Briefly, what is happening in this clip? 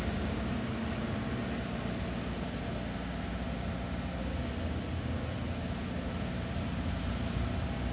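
Steady low engine hum.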